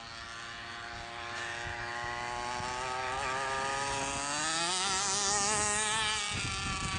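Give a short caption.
A 27cc two-stroke gas engine in a large-scale RC monster truck, run at full throttle.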